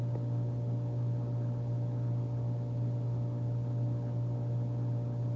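A steady low hum with a few fainter steady tones above it, unchanging throughout.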